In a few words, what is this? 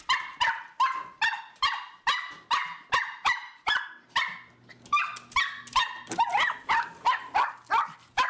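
dog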